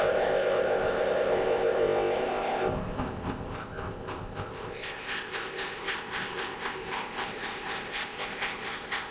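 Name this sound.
steam locomotive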